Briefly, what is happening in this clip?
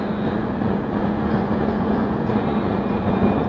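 Steady road and engine noise inside a car cruising on a highway: constant tyre roar under a low, even drone.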